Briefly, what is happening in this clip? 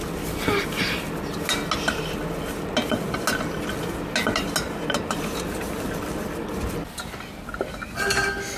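A spatula stirring popcorn in a stainless steel pot, giving irregular scrapes, clicks and knocks against the pot's sides as the popcorn is coated in caramelising sugar syrup.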